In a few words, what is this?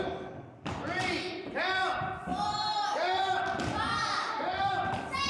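children's voices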